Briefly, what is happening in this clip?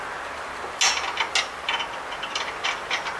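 Hand tools working the bolts of a scooter's side-wheel kit frame: scattered metallic clicks and clinks of wrench on bolt and steel bracket.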